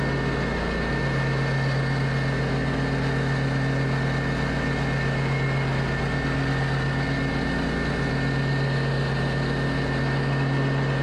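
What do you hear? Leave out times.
Exmark stand-on lawn mower engine running steadily.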